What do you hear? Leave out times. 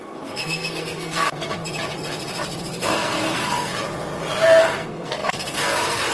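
Power tool running in spells.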